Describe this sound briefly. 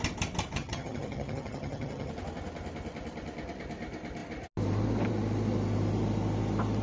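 Diesel engines of a JCB backhoe loader and a Sonalika tractor running steadily, broken by two sudden cuts.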